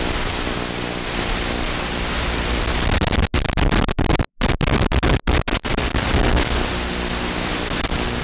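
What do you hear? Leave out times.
Onboard audio of a Turbo Timber UMX model plane in flight: a loud, steady hiss and wind rush, with the buzz of its electric motor and propeller showing through more strongly at times.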